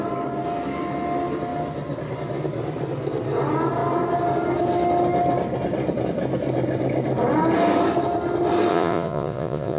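An RC monster truck's ESS sound unit plays a new multi-tone horn, like a train horn, through the truck's speaker: three long steady blasts, one at the start, one about three and a half seconds in and one about seven and a half seconds in. A simulated engine hum runs underneath.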